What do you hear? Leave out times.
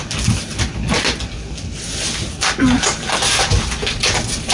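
Soft scattered clicks and rustles of Pokémon trading cards and foil booster-pack wrappers being handled.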